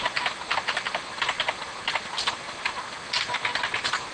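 Typing on a computer keyboard: irregular runs of short key clicks as an ID number and password are entered.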